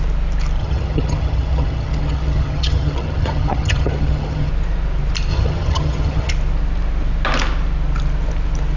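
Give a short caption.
Wet squishing and sticky smacks of sauce-soaked braised beef ribs being pulled apart by hand, mixed with chewing. The sounds are scattered and short.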